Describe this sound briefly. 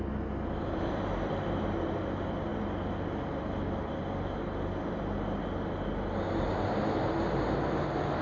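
KiHa 183 series diesel express train departing.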